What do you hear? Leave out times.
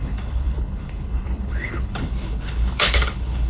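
Leather bootlace being threaded and drawn through the metal eyelets of a leather work boot.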